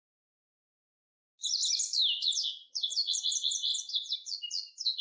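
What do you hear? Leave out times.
Japanese wagtail singing.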